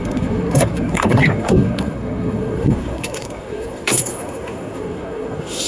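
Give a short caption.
Keys jangling.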